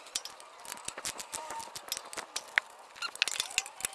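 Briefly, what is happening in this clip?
Ratchet wrench clicking in quick runs while bolts on a generator's plastic air-filter housing base are tightened.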